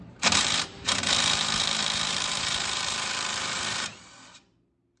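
Cordless DeWalt impact driver hammering on a nut at a front drum-brake backing plate. A brief burst about half a second in is followed by about three seconds of continuous hammering that stops suddenly.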